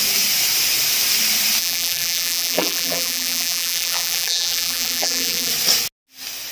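Chopped cabbage, carrot and beans sautéing in oil in a kadai, sizzling steadily, as a steel spoon stirs them and scrapes and knocks against the pan a few times about halfway through. The sound cuts out for a moment near the end and comes back fainter.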